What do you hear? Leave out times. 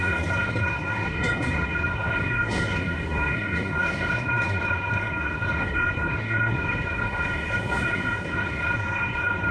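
Freight train wagons rolling steadily past a level crossing: a low rumble with occasional wheel knocks over rail joints. Over it the crossing's alarm bell rings continuously as a steady, pulsing high ringing.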